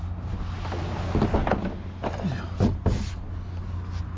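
Plastic sit-on-top kayak knocking and scraping on a truck's padded roof-rack bars as it is shifted off the rack, a few irregular knocks and short scrapes over a steady low hum.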